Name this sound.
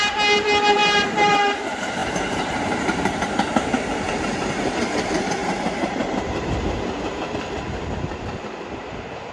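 train horn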